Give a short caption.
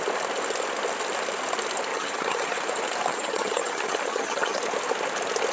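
Water churning and bubbling steadily at the surface around a submerged pipe in a fish tank, a continuous splashing hiss without pauses.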